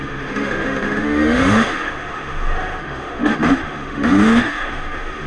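Yamaha Blaster's single-cylinder two-stroke engine being ridden through sand, revving up sharply twice (about two seconds in and again about four and a half seconds in) and dropping back between.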